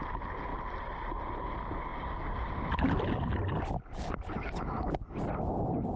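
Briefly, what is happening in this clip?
Ocean water rushing and splashing right against a surf action camera at the water's surface, with wind on the microphone.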